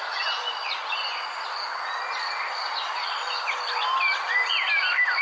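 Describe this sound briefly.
Crickets trilling steadily over a soft hiss.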